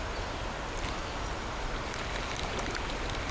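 Steady, even outdoor hiss by a creek, with a few faint clicks.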